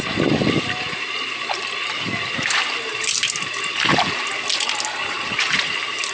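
Water splashing and dripping as a dip net is worked through a fish tank to scoop out tilapia, with irregular splashes every second or so.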